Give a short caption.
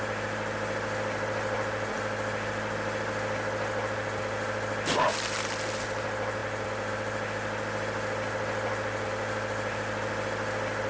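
Boat engine idling with a steady drone.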